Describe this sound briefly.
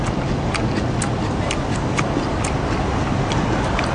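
Light, irregular clicks and taps of a stainless steel spoon and chopsticks against a stoneware bowl of pork gukbap as meat and rice are heaped onto the spoon, over a steady background noise.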